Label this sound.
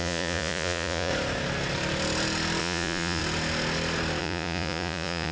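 ATV engine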